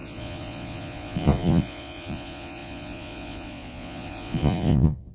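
Cordless drill running at a steady speed, boring holes through a plastic storage-tub lid, with a few knocks as the bit works through the plastic. It stops suddenly about four and a half seconds in.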